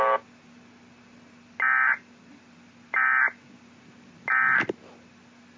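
Emergency Alert System end-of-message data tones: three short, shrill warbling bursts about 1.3 s apart, the signal that closes the flash flood warning broadcast, heard from a laptop's speakers over a faint steady hum. Just after the start, a steady buzzy tone cuts off.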